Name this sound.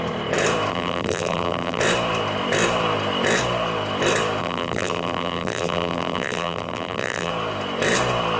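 motorcycle engine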